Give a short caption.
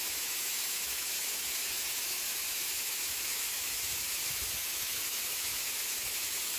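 Steady rush of a waterfall pouring into a rocky pool, with a few faint low rumbles.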